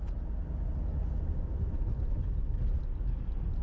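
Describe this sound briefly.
A car driving on the road: a steady low rumble of engine and tyre noise, with a few faint clicks.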